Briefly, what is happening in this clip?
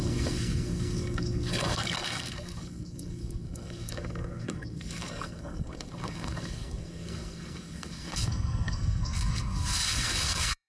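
A small bass splashing at the surface as it is netted beside a kayak, with knocks and creaks of the hull and net handling.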